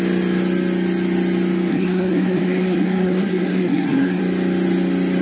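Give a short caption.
Combustion engine fitted with the Thunderstorm plasmoid generator, running at a steady speed.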